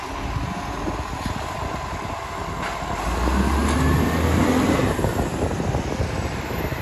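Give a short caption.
Iveco ACCO side-loading garbage truck's diesel engine running as the truck drives up and pulls in close.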